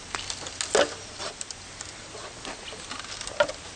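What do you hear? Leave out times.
Machete blade chopping into a green bamboo culm.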